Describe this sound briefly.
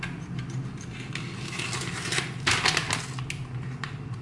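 Kitchen tap running into a plastic colander as lettuce is rinsed by hand.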